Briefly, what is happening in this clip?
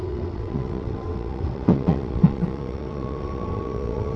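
Tobu 8000 series resistor-controlled electric train running, its traction motor and gear whine rising slowly in pitch as the train gathers speed over a steady wheel rumble.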